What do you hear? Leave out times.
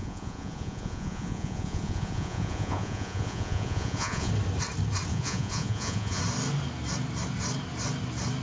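A box Chevy's engine running steadily.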